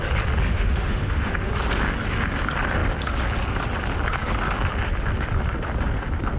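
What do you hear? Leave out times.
E-bike riding down a dirt forest singletrack: steady wind rumble on the camera microphone over tyre noise on the trail, with scattered sharp rattles and clicks from the bike.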